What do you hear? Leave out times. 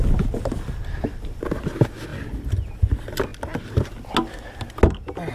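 Scattered knocks and clatter of gear being handled on a bass boat's deck.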